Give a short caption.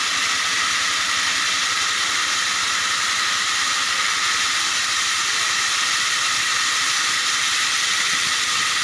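Vertical band saw running and ripping small acacia logs into boards: a loud, steady high-pitched hiss of blade and wood.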